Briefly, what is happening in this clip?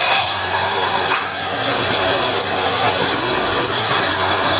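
Maxiem waterjet cutter running a cut: the high-pressure pump's steady hum under the loud hiss of the cutting jet.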